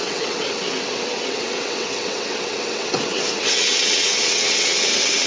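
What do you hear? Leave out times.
Woodworking CNC router spindle.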